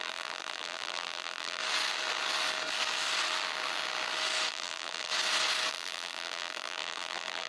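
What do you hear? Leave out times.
MIG welding arc running a continuous bead of 0.047-inch aluminum wire on a cast-aluminum light pole base: a steady crackling hiss with a faint steady high tone under it.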